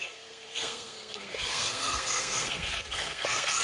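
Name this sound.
RC car motor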